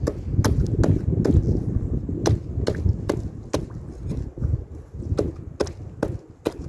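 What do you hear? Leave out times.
A knife blade stabbing and chipping into lake ice about four inches thick to cut a fishing hole.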